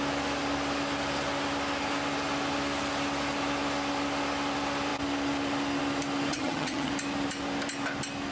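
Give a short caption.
A steady machine hum.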